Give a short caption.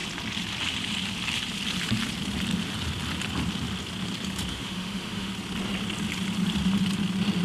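Volkswagen Amarok's V6 turbodiesel engine pulling the pickup slowly through a muddy rut, a steady low engine note that grows louder as it approaches.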